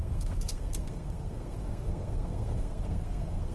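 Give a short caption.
Car cabin noise while driving: engine and tyre-on-road noise as a steady low rumble, with a few light clicks scattered through it.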